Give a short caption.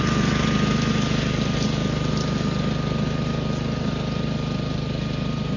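Billy Goat BC2600HHF hydraulic walk-behind brush hog running steadily as it cuts through overgrown grass and brush.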